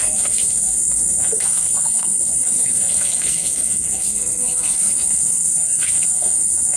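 A steady, high-pitched insect chorus, with a few faint splashes of water poured from a plastic mug over a small child.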